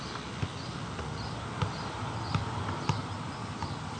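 Football being juggled on foot and knee: a series of short dull thuds at uneven intervals, about one every half second to second, over steady tape hiss and hum.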